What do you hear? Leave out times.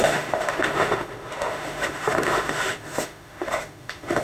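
Packaging being handled and unwrapped: irregular paper or plastic rustling and crinkling with small clicks and taps as a mail-order parcel is unpacked.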